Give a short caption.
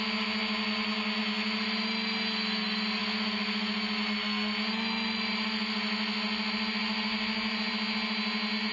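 3DR Iris+ quadcopter's four electric motors and propellers running in flight, heard from the camera on the drone: a loud, steady buzzing hum over a rush of air.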